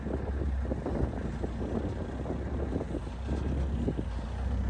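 Bobcat skid-steer loader's engine running steadily, with rough clatter over the low hum as the loader works its bucket.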